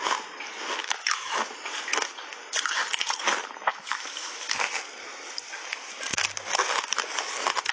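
Close-miked biting and chewing of a frozen slab of sticky ice coated in matcha milk powder: a dense, irregular run of crisp crunches as the ice breaks between the teeth.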